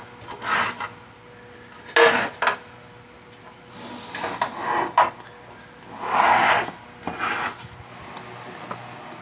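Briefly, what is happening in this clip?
Short scraping strokes, singly and in pairs.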